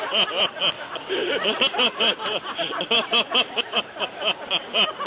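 Spectators laughing, several voices overlapping in quick, repeated high-pitched laughs, with some chatter mixed in.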